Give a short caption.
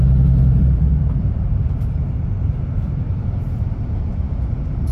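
Inside a Class 156 Super Sprinter diesel multiple unit: the underfloor Cummins diesel engine drones steadily under power.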